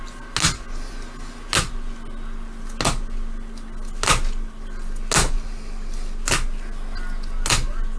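Trading cards being set down one at a time during a card-break recap: a sharp click a little over once a second, seven in all, over a faint steady hum.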